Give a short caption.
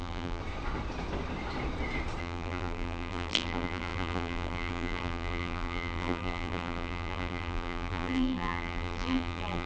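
Running noise of a JR East E231 series electric commuter train at speed, heard from inside.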